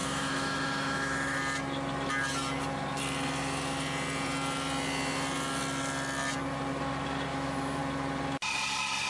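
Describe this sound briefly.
Woodworking machine running steadily with a motor hum.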